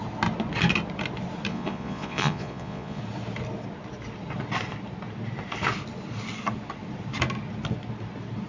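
Handling of a CD digipak with clear plastic disc trays: two sharp clicks as a disc is pressed onto the tray's hub, then several lighter clicks and taps as the case is handled and the cardboard booklet is slid out of its pocket.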